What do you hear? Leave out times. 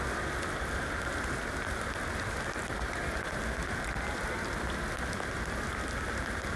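Steady rain falling, with scattered single drops ticking sharply close to the microphone.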